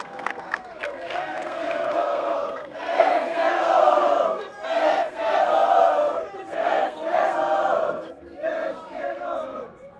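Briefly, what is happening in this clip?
A rap-battle crowd shouting and chanting together in reaction to a punchline. It opens with one long shout.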